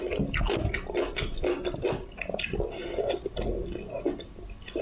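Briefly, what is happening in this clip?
Close-miked wet chewing and smacking of soft, jelly-like slices, a dense run of quick sticky mouth clicks.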